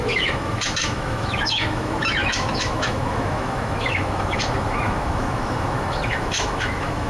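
Pet budgerigars chirping: short, high chirps in scattered runs, busiest between about a half and three seconds in, with another few near the end.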